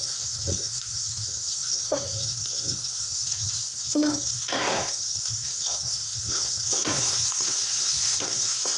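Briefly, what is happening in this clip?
Green chillies and onions frying in oil in a kadai, a steady sizzle, with a steel spoon stirring and scraping against the pan in many short strokes.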